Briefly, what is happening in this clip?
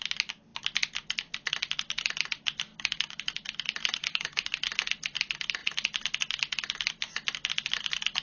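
Continuous fast typing on a GEON F1-8K mechanical keyboard with lubed Everglide Dark Jade Black switches on 60 g springs, a polycarbonate plate and GMK keycaps: a dense stream of key clacks.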